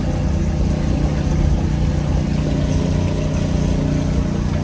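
The boat's electric pressure water pump running with a steady, even hum.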